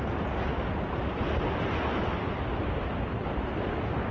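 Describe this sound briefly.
Steady wind buffeting the phone's microphone, mixed with the soft wash of a calm sea on the shore.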